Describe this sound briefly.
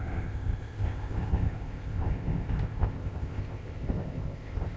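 Electric skateboard wheels rolling over a rough dirt track, a dense steady rumble and rattle, with wind buffeting the microphone and a faint whine that wavers in pitch.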